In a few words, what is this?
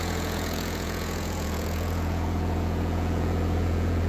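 tractor engine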